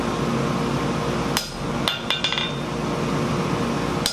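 Hammer striking a round punch held on red-hot 1/8-inch steel on an anvil, punching a round hole: one ringing blow about one and a half seconds in, three quick lighter strikes half a second later, and another ringing blow near the end. A steady hum runs underneath.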